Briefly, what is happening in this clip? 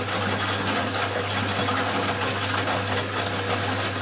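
Siemens Siwamat 285 washing machine's drum motor tumbling the load in the wash.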